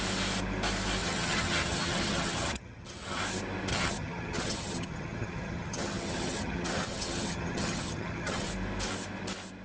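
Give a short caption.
Airbrush spraying paint.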